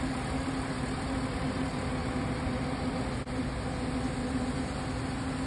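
Parked city bus idling: a steady low rumble with a constant hum over it. The sound drops out very briefly about three and a half seconds in.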